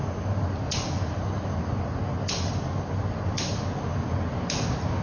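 Scissors snipping cuts into baguette dough: four short snips of the blades closing, roughly a second apart.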